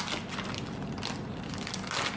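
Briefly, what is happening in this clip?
Shiny gold wrapper of a Royce' Nama chocolate box being peeled open and crumpled by hand: dense, irregular crinkling and crackling.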